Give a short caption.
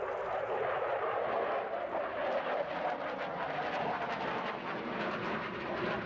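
Sukhoi Su-27's twin AL-31F turbofan engines as the jet flies past.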